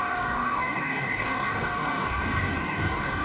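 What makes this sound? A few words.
ambulance siren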